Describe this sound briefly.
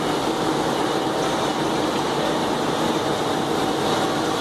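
Juice filling line running.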